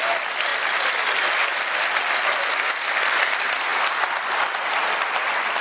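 Large audience applauding, a dense steady clapping that swells up at the start and tapers slightly near the end.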